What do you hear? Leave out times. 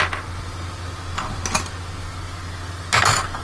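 Pencil scratching on drawing paper in short strokes.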